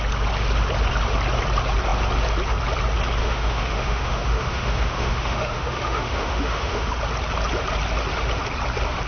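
Running water, a steady rushing and trickling with a low rumble underneath, fading out near the end.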